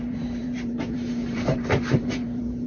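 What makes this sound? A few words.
handling noise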